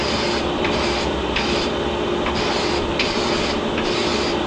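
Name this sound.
spray can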